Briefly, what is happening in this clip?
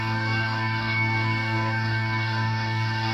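Steady electrical mains hum, a low tone with many higher overtones held level throughout.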